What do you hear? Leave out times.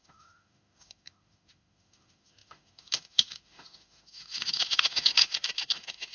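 Scissors snipping the fins and spines off a tilapia: a run of sharp, irregular clicks.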